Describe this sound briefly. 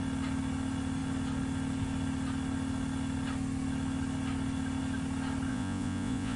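Steady low electrical hum of background room noise.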